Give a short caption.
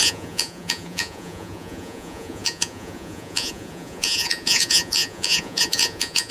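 Metal spoon stirring a white glue slime mixture in a bowl, clinking quickly against the bowl's sides and bottom in runs of fast strokes, with a few short pauses.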